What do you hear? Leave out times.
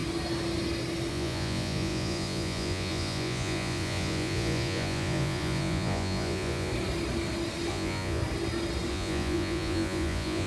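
Steady noise of a jet airliner's engines and rushing air, a broad hiss with a constant hum beneath it that holds level without rising or falling.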